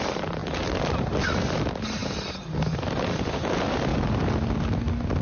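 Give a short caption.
Open-cockpit car's engine under hard acceleration, heard from on board. Its note climbs and breaks off several times as it shifts up through the gears, with heavy wind rushing over the microphone at top speed.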